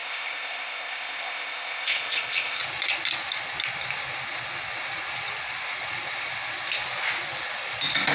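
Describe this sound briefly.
Tomato sauce sizzling steadily in a pot while a wooden spoon stirs and scrapes through it.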